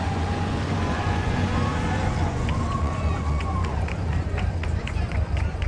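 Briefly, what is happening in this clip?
Low engine rumble from passing vehicles, an old farm tractor among them, with people talking around.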